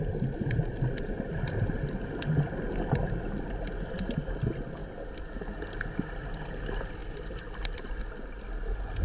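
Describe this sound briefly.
Muffled underwater sound heard through a waterproof action-camera housing.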